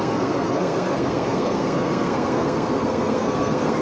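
Loud, steady drone of running machinery in a ship's engine room, with faint steady hums running through it.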